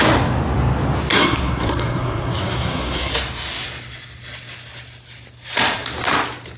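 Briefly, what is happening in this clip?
Cardboard carton of vinyl plank flooring being torn open by hand: tearing and rustling cardboard, with several sharp snaps and knocks along the way.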